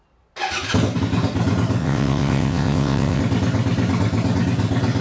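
Suzuki VL250 Intruder's 249 cc V-twin cranked on the electric starter about half a second in, catching almost at once and then running steadily and loudly; it cuts off at the very end.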